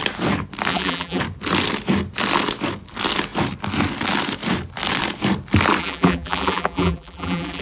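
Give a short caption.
Slime squeezed and kneaded by hand. Three sharp crackles come from a gold glitter-coated slime ball squeezed in one hand.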